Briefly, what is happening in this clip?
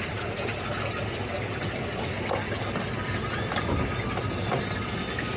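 Boat engine idling steadily, with water sloshing against the hulls and a few sharp knocks along the way.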